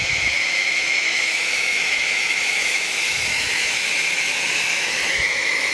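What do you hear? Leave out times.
Foam cannon on a Sun Joe electric pressure washer spraying thick soap foam, a loud, steady hiss of spray.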